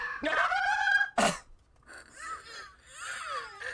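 A person's wordless cries: a loud drawn-out yell with its pitch sliding, a short sharp burst about one and a half seconds in, then quieter wavering, whimpering cries.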